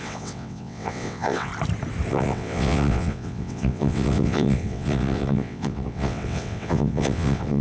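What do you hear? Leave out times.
Irregular knocks and taps on a plastic fishing kayak's hull and deck while a freshly caught largemouth bass is handled.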